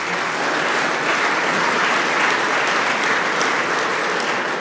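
Audience applauding, a steady wash of clapping that fades away near the end.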